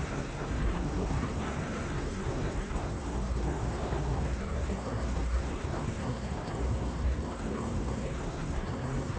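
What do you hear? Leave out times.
Insects buzzing steadily over an even, soft background hiss, as in a summer outdoor ambience bed.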